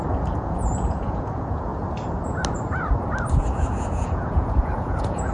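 A woodpecker pecking at a seed cake: a few soft low knocks, the loudest about three and a half seconds in. Steady outdoor background noise, with a run of about four short distant bird calls near the middle and a few faint high chips.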